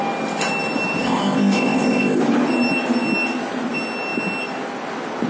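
Fujitec elevator car travelling downward: a steady running rumble that swells about one and a half seconds in. A click comes just before it, and a high-pitched tone sounds on and off throughout.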